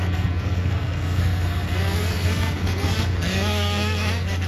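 Several 110cc pit bike engines revving across a dirt track, their pitch rising and falling as the riders accelerate and shift, clearest in the second half. A steady low hum runs underneath.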